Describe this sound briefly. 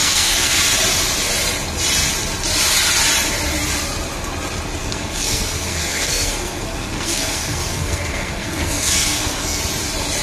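Besan batter sizzling faintly on a hot non-stick pan as a steel ladle spreads it in circles, the hiss swelling briefly several times.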